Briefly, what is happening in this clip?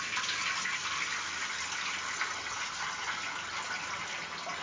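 Liquid pouring in a thin stream from a metal bowl of wet grated coconut into a stainless-steel colander, a steady trickle and splash on the metal.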